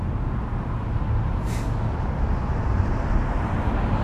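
Steady roadside highway traffic noise, cars and trucks passing, as picked up by a Sony PCM-D10 handheld recorder's built-in microphones. There is a brief hiss about one and a half seconds in.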